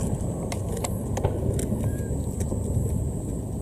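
Lull in a fireworks display: the echo of an aerial shell's bang dies away at the start, leaving a steady low outdoor rumble with faint scattered pops from the distant show.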